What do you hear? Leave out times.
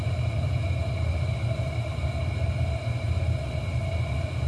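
Steady low roar of a glass workshop's gas-fired furnace and its blowers, with a faint steady whine above it.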